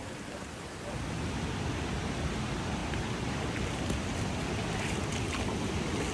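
Flash-flood water rushing: a steady noisy rush that gets louder about half a second in, with a few faint ticks near the end.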